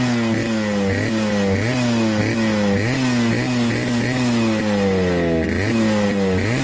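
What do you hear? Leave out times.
Yamaha RX100's 100cc two-stroke single being revved while stationary.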